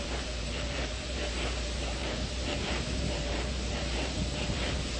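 Steady hiss of background noise with a faint steady hum underneath.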